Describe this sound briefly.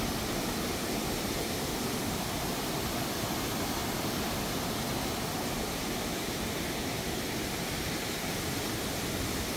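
Small waterfall on a rain-swollen mountain stream: white water pouring over rocks in a loud, steady rush.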